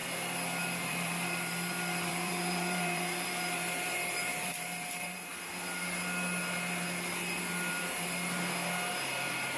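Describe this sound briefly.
Fakir Darky upright stick vacuum cleaner running steadily at full suction, a constant motor whine, as its floor nozzle is pushed back and forth over laminate flooring.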